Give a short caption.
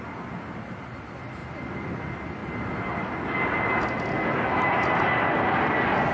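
Boeing 737-700's CFM56-7B turbofan engines at takeoff thrust.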